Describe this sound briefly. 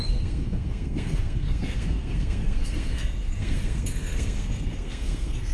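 Container freight wagons rolling past on steel rails: a steady, loud rumble of wheels on track.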